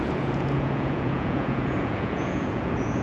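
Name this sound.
ambient rumble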